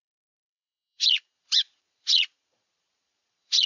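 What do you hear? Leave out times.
House sparrow chirping.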